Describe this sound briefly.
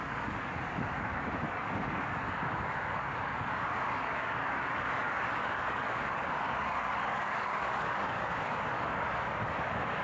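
Jet airliner passing.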